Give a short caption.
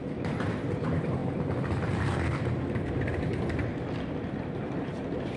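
IC2 double-deck intercity train with its class 146 electric locomotive standing at the platform: a steady hum.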